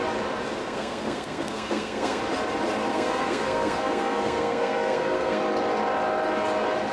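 A double-stack intermodal train's loaded well cars rolling slowly past, a steady rumble of wheels on rail. Several steady high tones run over the rumble throughout.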